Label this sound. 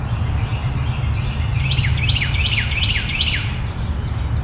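bird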